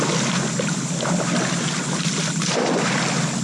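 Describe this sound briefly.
Water lapping and splashing against a kayak hull.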